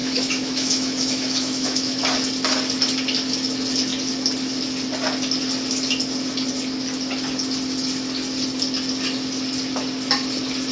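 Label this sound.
deep fryer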